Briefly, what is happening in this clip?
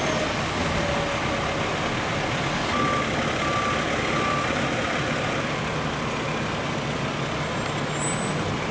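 Diesel engine of a fire department water tender running as the heavy truck moves off.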